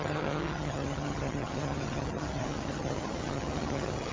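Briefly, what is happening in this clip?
RNLI inshore lifeboat's outboard engine running steadily at speed, with wind buffeting the microphone and water rushing past the hull.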